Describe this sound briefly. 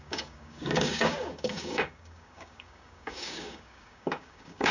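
Aluminium bench dogs with red collars knocking and clicking as they are set into and lifted out of the dog holes of a plywood workbench top, with a wooden board sliding and rubbing on the plywood as it is pushed against them. The knocks are sharp and scattered; the rubs are short scraping sounds between them.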